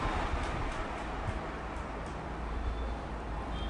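Loud, steady rumbling noise with a hiss over it and a few faint ticks.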